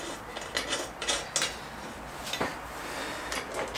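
Small metal clicks and clinks of screws, washers and nylon lock nuts being handled and fitted to a steel motorcycle wheel chock frame. The clicks are scattered, with a short cluster near the end.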